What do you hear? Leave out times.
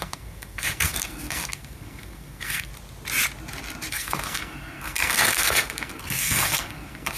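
A small plastic knife scraping and spreading navy blue acrylic paint across a collaged paper page in many short, quiet strokes.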